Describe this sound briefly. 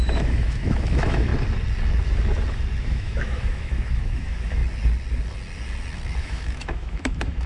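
Bicycle rolling along a dirt forest trail: a steady low rumble of tyres over packed dirt and leaf litter and wind on the microphone, with scattered light clicks and rattles from the bike over bumps.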